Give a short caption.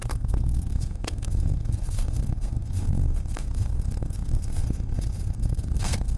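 Scania K410 double-decker bus driving slowly, heard from inside as a steady low rumble, with scattered sharp clicks and knocks.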